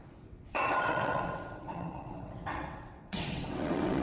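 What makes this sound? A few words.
gas burner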